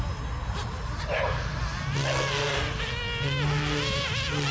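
Small electric RC helicopter (a resin-printed Goosky S2) in flight: a whining motor that wavers up and down in pitch, with a rotor whoosh swelling twice.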